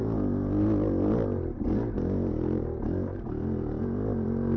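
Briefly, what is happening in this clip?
Freshly rebuilt Maico 500 single-cylinder two-stroke dirt bike engine being ridden hard on a trail during break-in.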